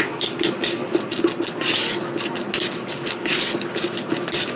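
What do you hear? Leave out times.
Metal spoon stirring thick corn-fritter batter in a stainless steel bowl, with irregular wet clicks and scrapes of the spoon against the bowl.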